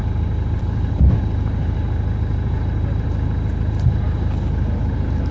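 A vehicle engine idling steadily with a low, even rumble. Two dull thumps break through, a loud one about a second in and a softer one about four seconds in.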